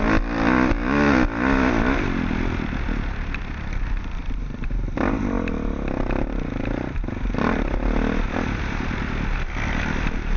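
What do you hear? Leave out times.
Motocross dirt bike engine revving hard, its pitch swinging up and down with the throttle, mixed with frequent knocks and rattles.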